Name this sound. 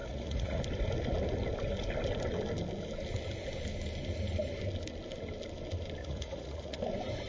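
scuba bubbles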